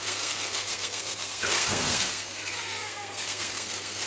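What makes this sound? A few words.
plastic bag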